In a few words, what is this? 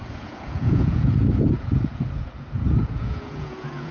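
wind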